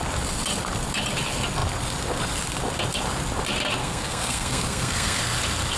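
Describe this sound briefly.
Hamburger patties and hot dogs sizzling on the grate of a charcoal kettle grill as they are flipped, with scattered clicks and scrapes of a metal spatula and tongs against the grate.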